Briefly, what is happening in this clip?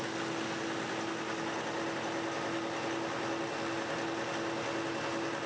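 Caterpillar D343 turbocharged six-cylinder diesel engine of a 250 kW generator set running steadily and loud.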